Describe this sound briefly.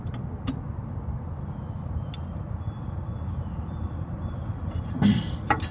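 Scattered small metal clicks and taps of hand work as a quarter-inch bolt is fitted through the drive shaft coupling of a Cub Cadet 125 garden tractor, over a steady low background rumble.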